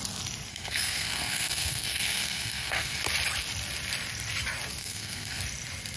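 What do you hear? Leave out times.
Food sizzling in a pan on a portable gas stove, with scattered small crackles.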